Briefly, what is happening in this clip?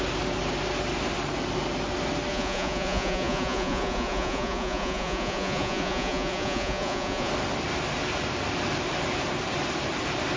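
Dog food production line machinery running: a loud, steady industrial drone of motors and drives with a constant hum.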